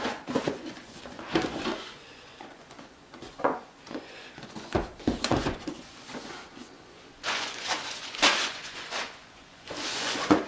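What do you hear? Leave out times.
Cardboard packaging being handled on a cloth-covered table: irregular knocks, taps and rustles as cables and a power supply are packed into their box and boxes are moved.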